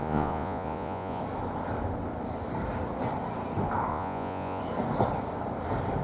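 Radio-controlled racing cars running laps on an indoor carpet track: a steady rumble and whir of motors and tyres, with a few faint knocks from the cars hitting the track.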